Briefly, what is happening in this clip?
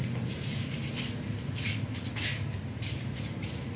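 A steady low rumble.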